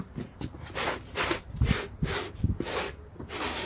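A hard plastic carrying case being pulled out of a cardboard box: a string of short scraping and rustling sounds of plastic against cardboard.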